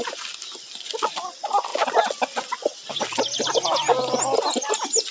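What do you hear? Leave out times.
Chickens clucking, many short calls one after another.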